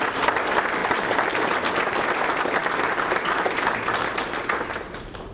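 Audience applauding: a room full of people clapping, the applause dying away near the end.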